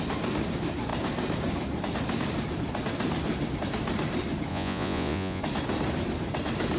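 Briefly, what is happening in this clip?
Covered hopper cars of a long freight train rolling past close by: a steady rumble of steel wheels on rail with a regular clickety-clack.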